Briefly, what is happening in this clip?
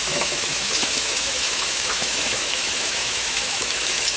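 Onions and garlic sizzling in oil in a skillet: a steady crackling hiss.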